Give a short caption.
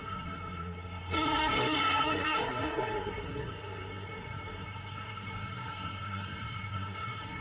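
WDP4 diesel locomotive accelerating a passenger train away.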